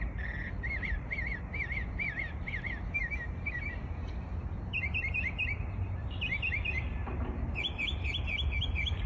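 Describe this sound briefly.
Mockingbird singing a long, unbroken run of varied phrases, mimicking other birds. Each phrase is a quick series of the same note repeated several times before it switches to a new one, over a low steady rumble.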